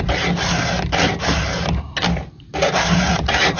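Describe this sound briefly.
A 7/32-inch round file rasping across the cutter teeth of a Husqvarna 572 XP chainsaw chain in quick, repeated hand strokes, sharpening the chain.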